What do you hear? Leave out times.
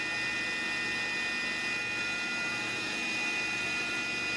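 2004 Fadal VMC6030 HT CNC vertical milling center running.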